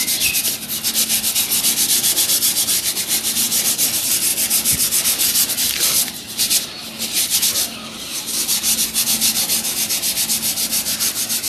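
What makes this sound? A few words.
cloth rubbing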